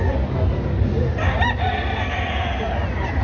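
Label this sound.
rooster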